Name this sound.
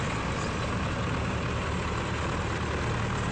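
truck engine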